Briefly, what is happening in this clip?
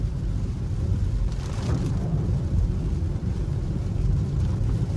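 Inside the cabin of a Hyundai Ioniq 5 electric car driving on a wet road in rain: a steady low tyre-and-road rumble with the hiss of water and rain, and no engine note.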